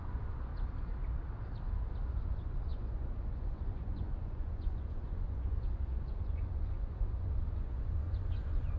海濱路240-2號, North Dist., Hsinchu City - Facing the woods
Facing the woods, traffic sound, bird sound, Dog, Cicada cry, The sound of the garbage disposal field